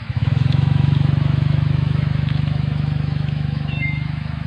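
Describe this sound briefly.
A motor vehicle's engine running steadily, its low drone building gradually.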